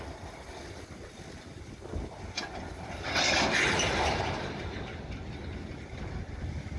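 Freight train of covered boxcars rolling slowly past, a steady low rumble of wheels on the track. About three seconds in, a brief rushing hiss swells for about a second and fades.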